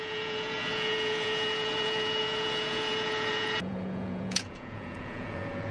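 John Deere tractor running, heard from inside its cab while pulling a corn planter, with a steady high whine over the engine. About three and a half seconds in, the sound changes abruptly to a lower engine rumble, with one sharp click a little under a second later.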